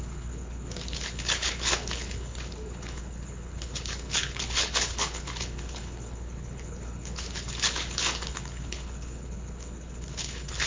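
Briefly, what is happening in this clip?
Foil wrappers of Bowman Sapphire baseball card packs being torn open and crinkled by hand, in about six short bursts.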